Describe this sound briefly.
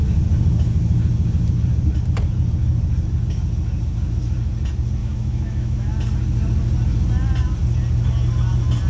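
LS V8 in a swapped Mazda RX-7 FD started.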